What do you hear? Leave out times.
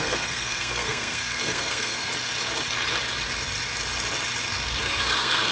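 Acetylene torch flame hissing steadily while it heats a copper tube joint for silver soldering, with a few brief clicks along the way.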